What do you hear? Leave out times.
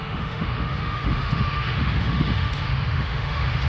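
Ryanair Boeing 737's jet engines at takeoff thrust as the airliner rolls down the runway and lifts off.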